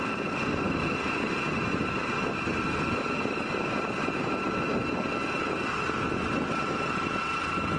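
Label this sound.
construction machinery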